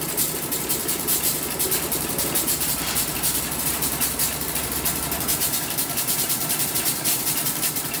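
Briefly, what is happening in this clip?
Diesel engine of a KTM Class 29 diesel-electric locomotive idling steadily with a low drone.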